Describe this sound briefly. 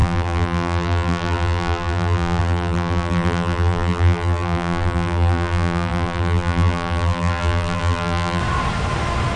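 Truck on the move: a steady diesel engine drone and road rumble, with faint whining tones that slowly drift up and down in pitch.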